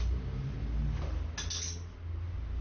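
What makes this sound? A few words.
bicycle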